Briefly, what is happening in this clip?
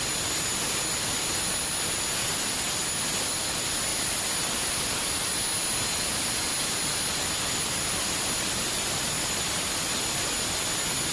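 Garrett/Honeywell 85 series gas-turbine APU running earth-shatteringly loud at idle with no pneumatic or electrical load: a steady roar with a high whine.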